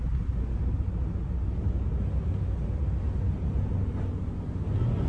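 A passenger ferry's engines drone steadily at cruising speed, with the churning wake and wind on the microphone over it. The wind grows a little stronger about five seconds in.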